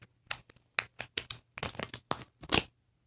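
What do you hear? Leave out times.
Small plastic foil toy packet being crinkled and torn open.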